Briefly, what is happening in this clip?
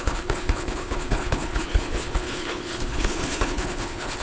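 Coloured pencil shading on drawing paper: faint, continuous scratching of short strokes, with a faint steady hum underneath.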